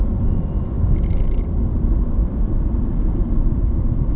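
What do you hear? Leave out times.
Car driving along a city road: a steady low rumble of engine and road noise.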